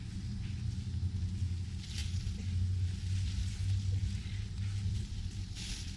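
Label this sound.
engine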